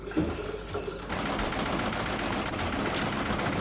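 A small engine running steadily with a fast, even mechanical rattle that starts about a second in.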